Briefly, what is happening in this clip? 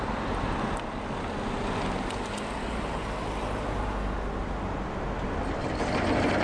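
Construction-site noise of engines from road-building machinery and vehicles, with a steady engine hum and scattered knocks.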